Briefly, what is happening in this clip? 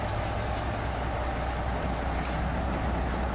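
Diesel engine of a large crawler crane running steadily under load as it slews, holding a narrowboat in slings.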